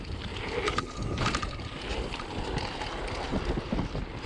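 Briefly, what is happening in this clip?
Wind rushing over the microphone of a mountain bike rider, with frequent knocks and rattles from the bike over rough trail.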